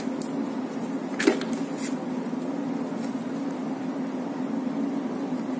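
A steady low mechanical hum, with a single sharp click about one and a half seconds in.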